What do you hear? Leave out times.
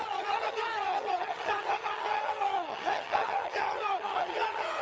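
A high-pitched human voice sounding continuously, with no clear words.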